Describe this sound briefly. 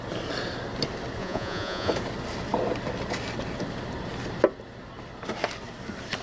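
Gloved hands handling and pushing a plastic heater-core hose coupler onto its pipe: rubbing and rustling with scattered small plastic clicks and knocks.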